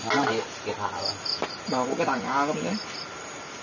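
Forest insects, crickets, trilling steadily at a high pitch, with a sharp click near the start and another about one and a half seconds in.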